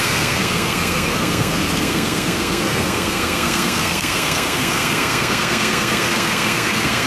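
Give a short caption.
Steady traffic noise of road vehicles, an even rumble with a faint low hum and no distinct events.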